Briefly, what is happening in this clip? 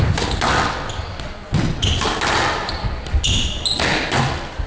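Squash rally.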